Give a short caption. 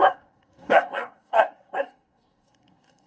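Bernese mountain dog puppy barking.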